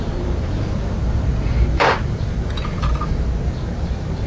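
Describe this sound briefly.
Small, scattered clicks and taps of model car parts being handled and pried loose.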